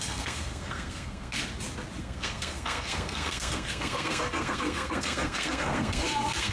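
Diabetic alert dog panting quickly, growing louder about halfway through as it comes up close. The panting is part of its alert to its handler's high blood sugar.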